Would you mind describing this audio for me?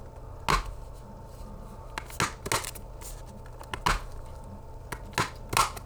Sound effects > Objects / House appliances
FOLYProp-Blue Snowball Microphone DVD Case, Open, Close Nicholas Judy TDC
A DVD case opening and closing.
close, foley, Blue-Snowball, case, Blue-brand, open, dvd